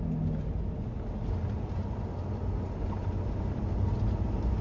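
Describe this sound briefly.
Semi truck's diesel engine running steadily at road speed, a continuous low drone with road and tyre noise, heard from inside the cab.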